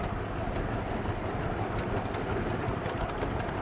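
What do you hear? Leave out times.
A 7¼ inch gauge miniature steam locomotive running steadily along the track, a continuous rumble and clatter of the engine and wheels on the rails.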